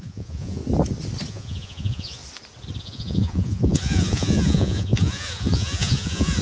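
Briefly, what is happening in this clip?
Cordless drill-driver driving screws into the wooden roof of a swarm trap.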